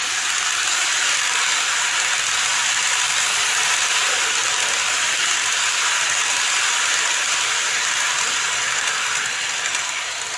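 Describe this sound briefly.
Model 189-series train running on plastic viaduct track.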